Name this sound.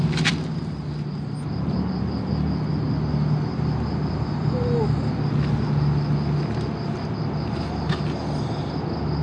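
insects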